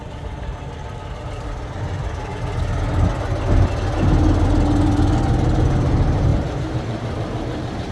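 A heavy truck engine running under load, most likely the crane truck hoisting a wrecked car. A low rumble grows louder about two and a half to three and a half seconds in, with a steady hum held for a few seconds after that.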